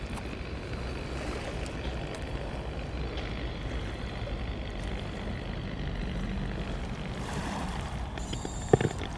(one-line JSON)
{"title": "Smíchovská pláž", "date": "2011-04-07 12:51:00", "description": "Radios on the Smíchov beach near Železniční most are being re-tuned in realtime according to sounds of Vltava - Moldau. Underwater sonic landscapes and waves of local boats turn potentiometers of radios. Small radio speakers bring to the river valley voices from very far away…", "latitude": "50.07", "longitude": "14.41", "altitude": "187", "timezone": "Europe/Prague"}